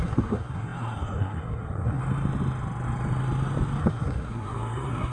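Motorcycle engine of a tricycle running steadily on the move, heard from inside the sidecar, with road noise and scattered knocks and rattles. The engine note rises a little about two seconds in.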